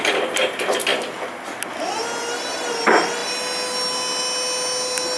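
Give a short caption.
Jungheinrich ETV Q20 electric reach truck driving, its wheels and drive making two long stretches of rough rattling noise.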